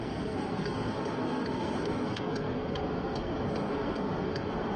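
A car's indicator relay ticking steadily inside the cabin, about two and a half ticks a second, over the low steady hum of the idling car.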